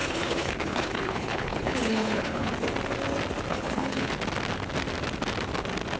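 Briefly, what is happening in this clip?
Ford Mustang race car's V8 engine heard from inside the cockpit at racing speed, its pitch repeatedly climbing through the revs and falling at shifts and braking, over a constant wash of wind and road noise.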